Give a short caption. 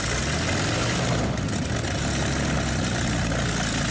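Supermarine Spitfire's V12 piston engine starting up.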